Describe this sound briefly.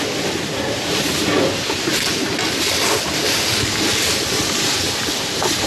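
Cattle mooing.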